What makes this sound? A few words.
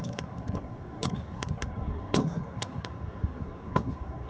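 metal melter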